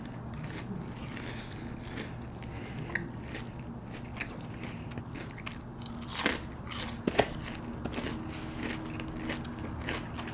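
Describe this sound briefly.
Biting into and chewing a breaded fried mozzarella stick close to the microphone.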